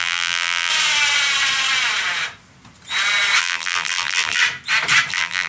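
Cordless drill running at a door frame: a steady motor whine for a little under three seconds, then after a short pause a string of short trigger pulses, about three a second.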